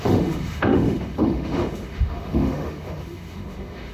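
A few short, dull knocks as a snooker cue and rest are handled and the rest is laid on the table; the loudest knock comes about a second in.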